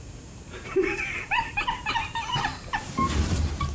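Stifled laughter: a quick run of short, high-pitched, squeaky giggles starting about a second in, fading near the end.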